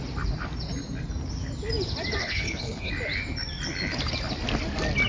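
Small birds chirping and twittering, with a quick trill about one and a half seconds in.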